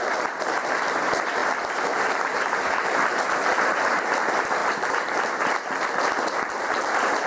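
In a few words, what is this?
applause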